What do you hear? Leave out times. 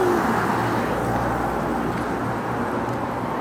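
Road traffic noise.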